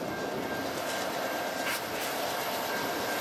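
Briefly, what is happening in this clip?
Canadian National freight train passing close by.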